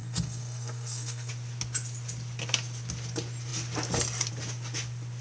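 Hands handling a card panel and tape: a few soft rustles and light taps, the clearest about two seconds in and about four seconds in, over a steady low hum.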